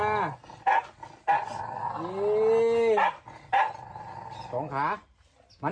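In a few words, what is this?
dog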